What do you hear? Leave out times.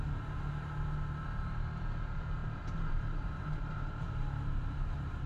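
Can-Am Commander side-by-side's V-twin engine running steadily under way, heard from the driver's seat.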